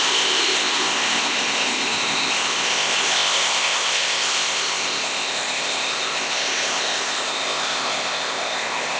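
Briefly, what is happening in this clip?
Handheld circular saw cutting through a stack of MDF boards in one long pass.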